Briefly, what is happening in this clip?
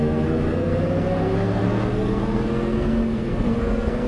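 Yamaha R1's inline-four engine under steady acceleration.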